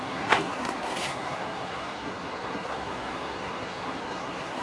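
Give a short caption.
Steady rushing outdoor background noise, like a stream or wind.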